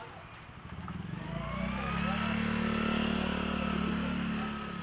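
A small engine swells up about one and a half seconds in, runs loud at a steady pitch, then eases off near the end. Voices chatter underneath it.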